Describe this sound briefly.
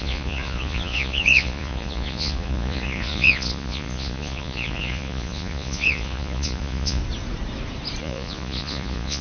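Wild birds calling, with many short chirps and trills scattered through, over a steady low rumble.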